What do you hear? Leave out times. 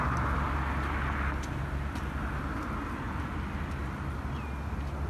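Piper PA-44-180 Seminole light twin, its two piston engines and propellers droning overhead as a low steady hum that slowly fades.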